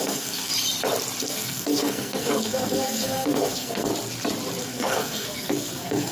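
Chopped salted eggs sizzling in melted butter and garlic in a nonstick wok, stirred with a wooden spatula that scrapes across the pan in repeated strokes, about two a second, over a steady frying hiss.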